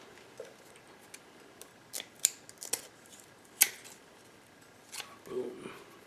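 Scissors cutting black plastic wire loom tubing to length: a handful of separate sharp snips and clicks spread over several seconds, quiet overall.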